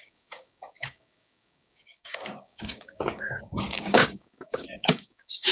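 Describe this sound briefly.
Paper on a 12-inch paper trimmer: a few soft taps and rustles as the sheet is handled.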